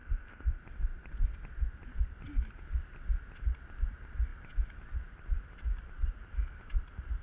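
Rhythmic low thumps, about three a second, from running on crutches jostling the camera, with light clicks in the same rhythm over a steady hum.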